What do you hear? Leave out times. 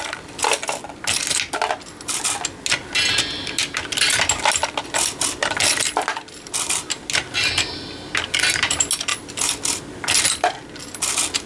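Lee Loadmaster progressive reloading press being cycled.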